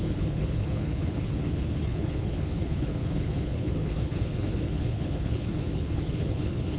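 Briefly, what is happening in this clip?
Jet airliner cabin noise in flight, heard inside the cabin at a window seat beside the engine: a loud, steady low rumble of engine and airflow.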